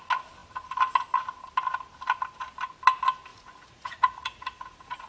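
Ratchet wrench clicking in short irregular runs while tightening a car's oil drain plug, with a sharper click near the end. The plug turns stiffly on a thread damaged by earlier over-tightening.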